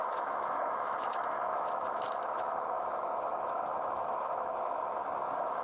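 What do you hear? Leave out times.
RC Land Rover pickup running a steady, engine-like idle that holds at an even level throughout.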